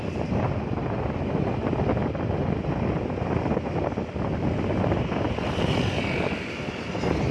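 Wind buffeting the microphone of a moving motorcycle, a steady rushing noise over the road and engine sound of the ride.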